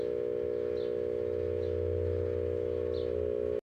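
Microwave oven running: a steady electrical hum of several held tones over a deeper hum that swells in the middle. It cuts off abruptly a little before the end.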